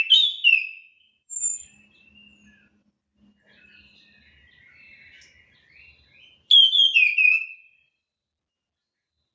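Chestnut-capped thrush singing: a loud, fast run of whistled notes at the start, softer twittering in the middle, and another loud whistled phrase about six and a half seconds in.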